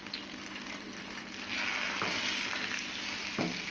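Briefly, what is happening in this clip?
Sole fish fillets shallow-frying in oil in a nonstick pan.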